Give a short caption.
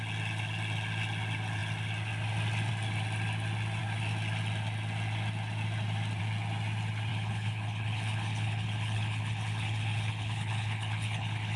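Tracked rice combine harvester, a '1545' machine, running steadily while cutting and threshing rice: a loud, unbroken engine drone with a strong low hum.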